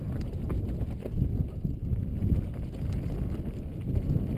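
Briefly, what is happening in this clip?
Mountain bike descending a rough dirt downhill track, with steady wind rush on the camera microphone, tyres on loose dirt and a few sharp knocks as the bike rattles over bumps.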